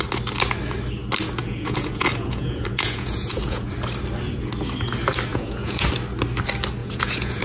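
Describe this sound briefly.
Football trading card hanger pack being opened and its cards handled.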